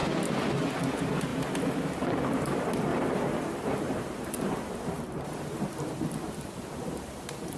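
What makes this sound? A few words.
thunderstorm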